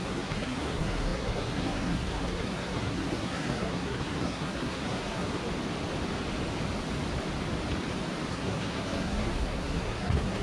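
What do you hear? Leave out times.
Steady rushing outdoor noise with a low rumble.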